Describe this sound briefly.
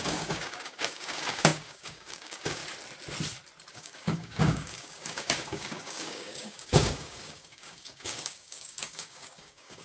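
Plastic bags and a brown paper package being handled and opened, with rustling and crinkling and a few sharp knocks.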